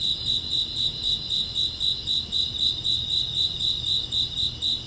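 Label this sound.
insect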